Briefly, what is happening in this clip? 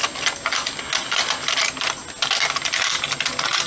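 Plastic LEGO bricks of a homemade 1x2x3 Rubik's cube clicking and clattering as its layers are twisted quickly during a solve, in a fast, irregular run of clicks.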